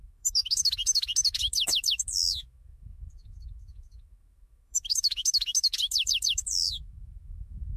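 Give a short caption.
European goldfinch singing.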